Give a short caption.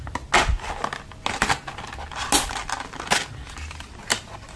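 Clear plastic blister pack crinkling and cracking as it is pulled and torn away from its cardboard backing card.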